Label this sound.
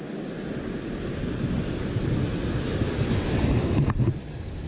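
ocean waves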